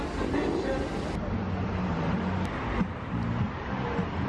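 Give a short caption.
Fountains of Bellagio jets rushing in a steady spray, with wind on the microphone and onlookers' voices.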